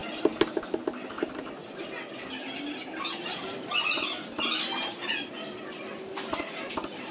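Irregular metallic clicks and scraping from a socket wrench being worked on the connecting-rod cap bolts of an engine crankshaft, as the rod caps are fitted during piston installation.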